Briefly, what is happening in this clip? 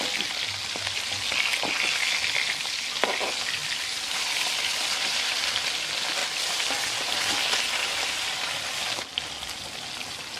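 Egg-coated milkfish sizzling steadily in hot oil in an aluminium wok, with a few sharp pops. A metal spatula scrapes the pan as the fish are turned.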